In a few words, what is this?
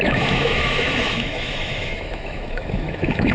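scuba bubbles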